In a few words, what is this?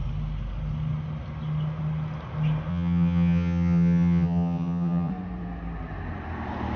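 car engine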